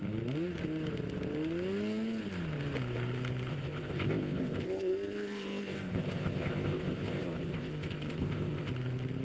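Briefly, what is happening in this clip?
Snowmobile engine racing on the throttle, its pitch climbing and dropping several times as the rider accelerates and backs off, with steady flat-out stretches between, over a constant hiss of wind and track.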